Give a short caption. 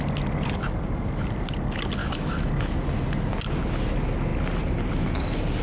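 Steady low rumble.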